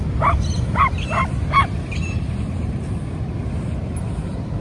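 A dog barking four quick times in the first two seconds, over a low steady rumble.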